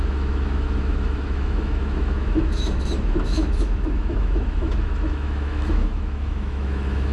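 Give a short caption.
Hydraulic excavator's diesel engine running with a steady low hum, heard from inside the operator's cab as the machine is worked.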